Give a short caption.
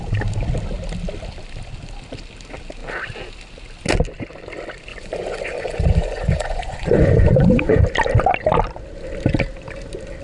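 Underwater sound picked up by a diver's camera.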